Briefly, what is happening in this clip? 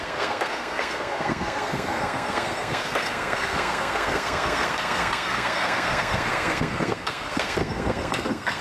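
700 series Shinkansen train on the move: a steady rushing rumble of wheels on rail.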